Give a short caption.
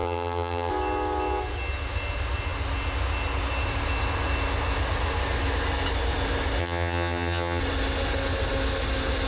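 Amtrak GE Genesis P42DC diesel locomotives sounding a multi-note horn chord: the tail of one blast.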